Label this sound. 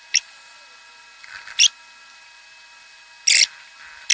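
laptop clicks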